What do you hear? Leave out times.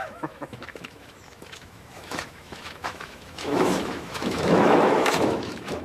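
Footsteps and small knocks.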